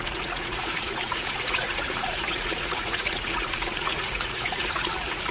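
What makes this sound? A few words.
stream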